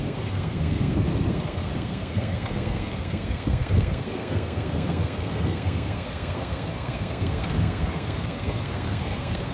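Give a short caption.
Heavy rain pouring steadily onto pavement and parked cars, with thunder rumbling low underneath in several long rolls.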